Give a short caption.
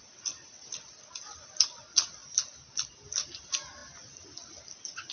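Close-up eating sounds of rice and potato curry eaten by hand: irregular wet clicks and smacks of chewing and fingers working the rice.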